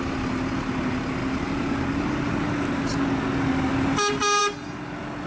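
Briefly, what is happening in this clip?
Large modern tractor diesel engines running as the tractors drive across a field.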